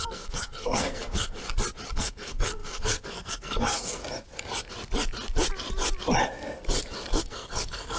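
Hand pruning saw cutting through a hazel stem low at its base, in quick back-and-forth rasping strokes, about three or four a second.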